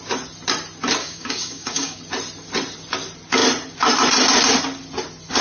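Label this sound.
spatula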